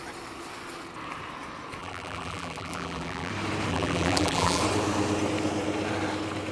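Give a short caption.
A four-wheel-drive ute passing an e-bike on a gravel road.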